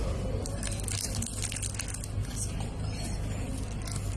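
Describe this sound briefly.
Thin plastic wrapper crinkling and crackling in irregular bursts as a stick of modelling clay is unwrapped by hand, over a steady low hum.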